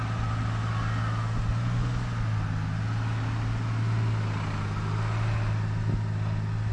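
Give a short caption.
Four-wheel-drive engines running as a bogged Toyota LandCruiser 80 Series is snatch-strapped backwards out of a deep mud rut. The engine note holds steady.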